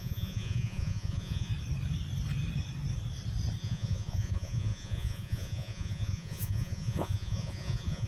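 Outdoor ambience: faint steady insect buzzing over a low rumble, with one sharp click about seven seconds in.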